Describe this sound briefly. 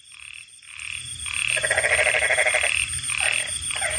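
Asian common toad giving its long, rapid pulsed trill at a steady pitch, the male's call for a mate.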